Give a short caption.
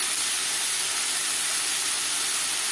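Minced meat and chopped onion sizzling steadily as they fry in a pan, with a wooden spoon now and then knocking and scraping against the pan as it stirs.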